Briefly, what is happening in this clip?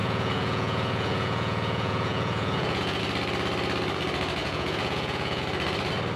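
Small gasoline engine driving the excavator's hydraulic pump.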